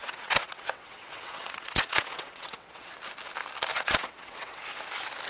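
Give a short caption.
Gift wrapping being crinkled and pulled open by hand around a soft package: a continuous rustle broken by several sharp crackles.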